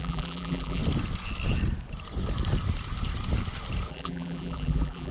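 Wind buffeting the camera microphone in uneven gusts, a low rumble that swells and dips.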